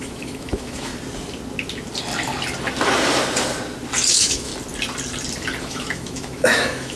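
Liquid trickling and dripping from a squeezed cloth sock into a bowl, in short uneven spells, with a sharp click about six and a half seconds in.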